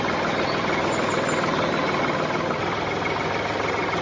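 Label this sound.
tractor engine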